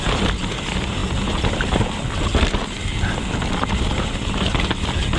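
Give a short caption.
Mountain bike riding a forest trail.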